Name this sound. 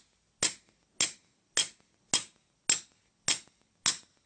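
hammer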